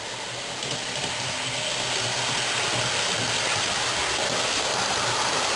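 Model HST train running along the track, its small electric motor and wheels making a steady whirring that grows louder as it approaches and passes, with a few light clicks.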